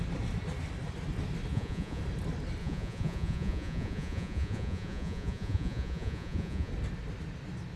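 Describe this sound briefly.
Freight cars rolling past: a steady rumble of steel wheels on rail, with some clickety-clack.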